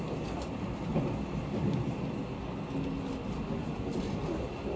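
Steady low rumble of a locomotive-hauled sleeper coach running on the line, heard from inside the car.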